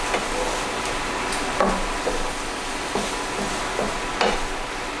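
Potatoes and garlic frying in oil in a pan, a steady sizzle, with several knocks and scrapes of a utensil against the pan as they are stirred.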